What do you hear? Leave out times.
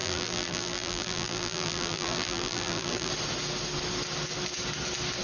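Welding machine running with a steady hum over an even hiss.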